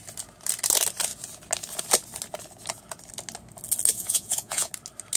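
Wrapper of a 2017 Gypsy Queen retail pack of baseball cards crinkling and tearing as it is worked open by hand, in quick irregular crackles.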